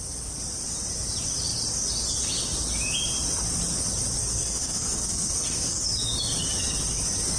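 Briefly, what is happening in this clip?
Tropical forest ambience: a dense, steady high-pitched drone of insects.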